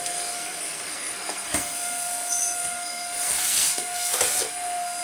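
Dyson Small Ball upright vacuum cleaner running, being checked for suction: a steady motor whine over rushing air, with short louder rushes of air about two and four seconds in as the machine is handled.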